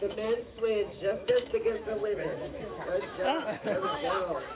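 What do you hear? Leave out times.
Indistinct talking and chatter of several voices, softer than close speech, with a few light clinks.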